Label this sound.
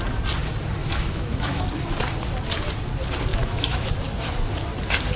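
footsteps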